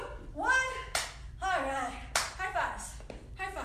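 A woman's breathless, excited vocalizing with no clear words, cut by a few sharp claps about a second apart.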